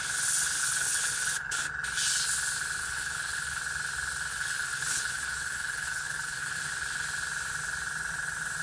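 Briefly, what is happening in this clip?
Airbrush hissing as it sprays paint, with compressed air rushing through the nozzle and a steady tone underneath.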